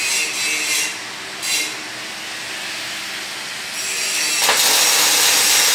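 Robotic wire-fed (MIG) welding arc strikes about four and a half seconds in and runs as a steady, loud hiss. Before that there are a few brief hissing bursts while the robot arm brings the torch into place.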